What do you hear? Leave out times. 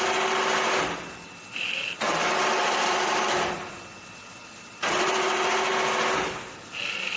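Pneumatic radiator tank crimping machine cycling.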